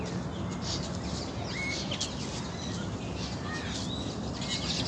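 Small birds chirping in short, high notes and quick little glides, a busier flurry near the end, over a steady low background rumble.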